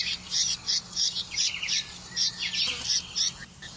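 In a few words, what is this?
bird chicks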